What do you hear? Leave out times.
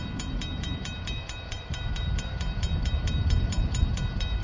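CN diesel locomotives running light through a road grade crossing.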